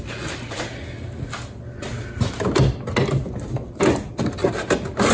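Cardboard box and molded pulp packaging insert being handled and pulled out: a few faint clicks at first, then scattered knocks and scrapes that turn into louder, denser rustling near the end.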